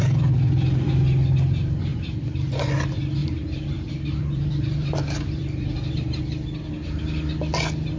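A metal spoon clicking a few times against a steel plate and pan as thick tamarind chutney is spooned over chaat, over a steady low hum.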